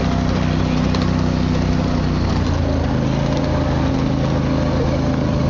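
Small engine of a ride-on miniature train running steadily as the train rolls along the track, its pitch changing about two seconds in.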